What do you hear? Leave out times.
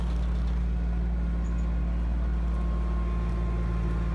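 A compact tractor's engine runs steadily at PTO speed, driving a WG24 PTO stump grinder whose 24-inch toothed flywheel cuts into a stump and the soil around it. Several spells of rushing, chattering grinding rise over the engine.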